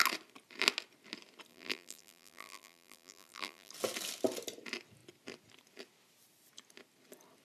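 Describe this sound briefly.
Close-up chewing and crunching of dry white edible clay: sharp crackling bites.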